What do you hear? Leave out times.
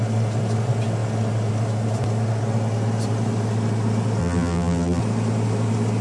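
Cirrus SR22 light airplane's six-cylinder piston engine and propeller running steadily at an even, unchanging pitch.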